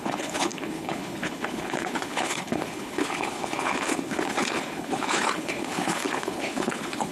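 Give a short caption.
Footsteps of several hikers crunching on loose stones and gravel of a rocky mountain trail, an irregular run of scuffs and crunches.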